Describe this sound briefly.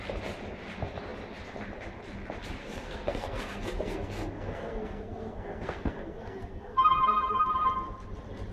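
Room tone of a quiet lounge with a steady low hum and scattered faint clicks.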